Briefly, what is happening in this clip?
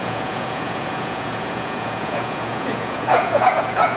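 Small puppy yapping in short, high barks.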